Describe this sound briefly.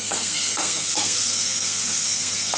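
Chopped tomatoes, onions and spice paste frying in oil in a kadai with a steady sizzle, while a spatula stirs and scrapes against the pan in irregular clicks and scrapes.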